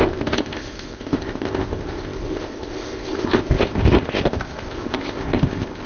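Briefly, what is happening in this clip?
Electric mountain bike ridden down a muddy trail.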